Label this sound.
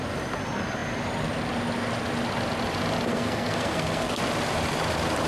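engine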